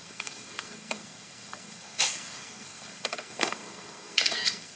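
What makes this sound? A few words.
camera shutter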